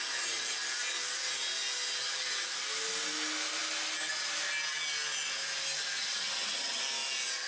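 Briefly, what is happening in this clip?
Irregular scraping strokes of a hand tool on metal.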